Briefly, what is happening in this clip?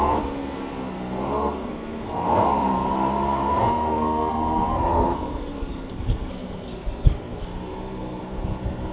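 Go-Ped X-ped scooter's ported 23cc LH two-stroke engine revving up and down as the scooter is ridden around.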